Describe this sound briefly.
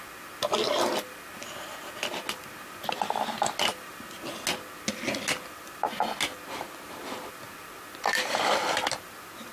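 Small diecast model cars handled on a wooden surface: irregular clicks, taps and short scraping rubs as they are picked up, set down and slid along.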